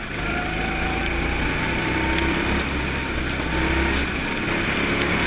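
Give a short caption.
Go-kart engine heard from the driver's seat during a lap.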